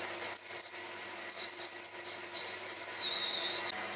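Metal lathe facing an acetal plug: a high, wavering squeal from the cutting tool over the steady hum of the running lathe. The squeal cuts off about four seconds in.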